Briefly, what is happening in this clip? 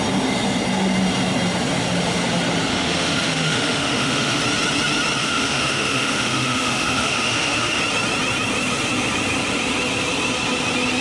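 Thameslink Class 700 electric multiple unit running past along the platform: a steady rush of wheels on rail with an electric whine that slowly falls in pitch.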